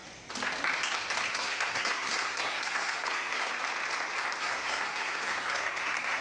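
Audience applauding, the clapping setting in suddenly less than half a second in and carrying on steadily.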